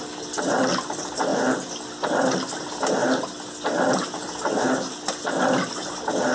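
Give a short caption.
Electrolux Turbo Limpeza 8 kg top-loading washing machine agitating a full tub of water and rugs on its normal, non-turbo setting.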